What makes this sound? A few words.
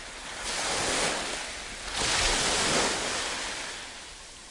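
ocean waves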